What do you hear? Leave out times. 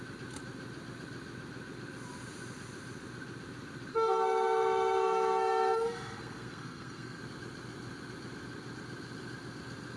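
Diesel locomotive engine running steadily at idle.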